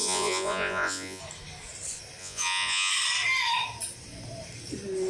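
A loud animal call lasting about a second, about three seconds in, dropping in pitch at its end; a brief voice is heard near the start.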